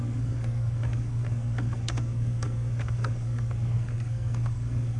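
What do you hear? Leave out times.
Typing on a computer keyboard: a run of irregular keystroke clicks as a place name is typed, over a steady low hum.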